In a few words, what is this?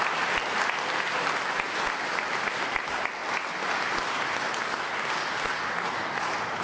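crowd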